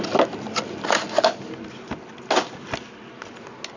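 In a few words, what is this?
plastic wrap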